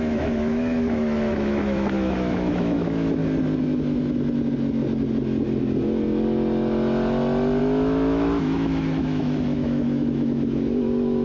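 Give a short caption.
Yamaha YZF-R1M's crossplane inline-four engine heard onboard at track speed.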